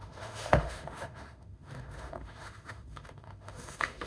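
Pages of a picture book being turned and handled: paper rustling, with one sharp knock a little under a second in and a few smaller taps near the end.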